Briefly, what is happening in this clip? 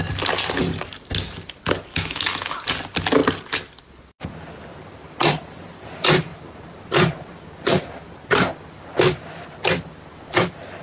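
Slime squished and kneaded by hands in a glass bowl, giving a dense, continuous crackling and crinkling.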